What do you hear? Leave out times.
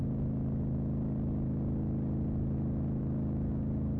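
Triumph Scrambler 1200 XC's 1200 cc parallel-twin engine and exhaust running steadily at an even cruising speed, heard from the rider's seat, with no gear changes or revving.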